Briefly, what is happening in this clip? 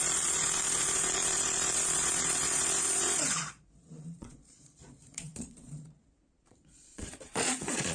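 Xiaomi Mi Portable Electric Air Compressor running steadily at a fixed pitch with a high hiss as it inflates a latex balloon.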